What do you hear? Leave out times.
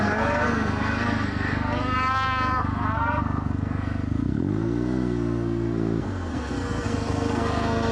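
Snowmobile engines: the rider's own Arctic Cat F1100 Turbo runs with a steady drone underneath, while the engine pitch swells and falls several times as the sleds rev on the descent.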